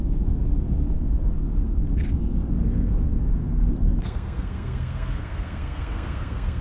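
Steady low road and engine rumble heard inside a moving car's cabin, with a single click near the start. About four seconds in it cuts off suddenly to a lighter, steady outdoor hiss.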